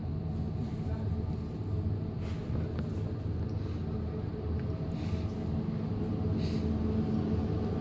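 Steady low mechanical hum of a supermarket's refrigerated display cabinets and ventilation, with a few brief soft rustles.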